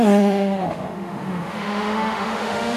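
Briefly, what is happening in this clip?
Rally cars driven flat out on a tarmac stage, among them a Ford Fiesta rally car. The engine note climbs and drops again and again through gear changes.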